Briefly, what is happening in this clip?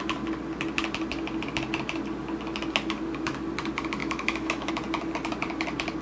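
Fast, continuous typing on an LCK75 custom mechanical keyboard with lubed and filmed C3 Kiwi tactile switches, lubed stabilizers and Drop MT3 keycaps.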